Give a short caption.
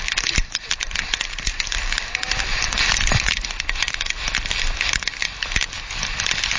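A board sliding fast down loose volcanic cinder gravel, with the rider's feet dragging in it: a dense, continuous crackle of grit scraping and spraying, with stones and grit pelting the camera housing.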